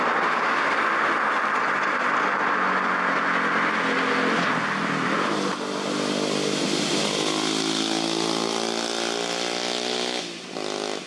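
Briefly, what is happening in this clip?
Motor vehicle traffic passing on a road: a steady traffic hum.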